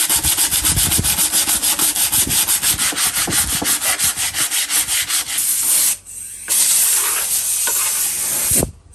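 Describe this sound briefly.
Sandpaper rubbing on the wooden boat hull in fast, continuous strokes.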